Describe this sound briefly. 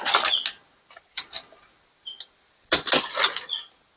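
Long palm leaves rustling and crackling in short, separate bursts as they are handled and hung over the wooden poles of a shelter wall, with sharp clicks and silent gaps in between.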